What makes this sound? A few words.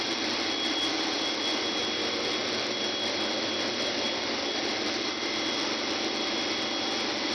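engine room machinery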